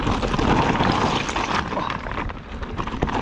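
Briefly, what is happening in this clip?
Kellys Swag 50 mountain bike rolling fast down a rocky trail: knobby tyres crunching over loose stones and dirt, with an irregular clatter of the chain and bike over the rocks and wind noise on the camera.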